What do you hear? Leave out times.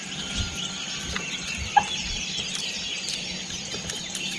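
Birds calling over a steady high hiss, with scattered sharp clicks and knocks.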